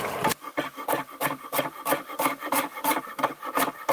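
Kitchen knife chopping lettuce on a wooden cutting board, a steady run of quick strokes at about four a second.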